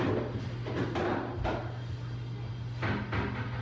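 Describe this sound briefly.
A steady low hum under several scattered knocks and clatters.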